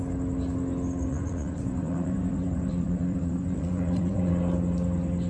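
A motor running with a steady low hum, its pitch settling slightly lower about one and a half seconds in.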